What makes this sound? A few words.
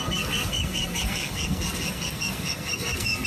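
bird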